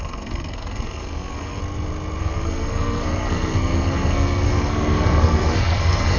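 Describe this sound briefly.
Enduro motorcycle engine running under way, its pitch climbing steadily as it accelerates.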